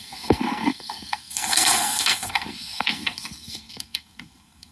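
Handling noise from a camera being moved and set in place: a sharp click about half a second in, about a second of rustling and scraping, then another click and a few small ticks.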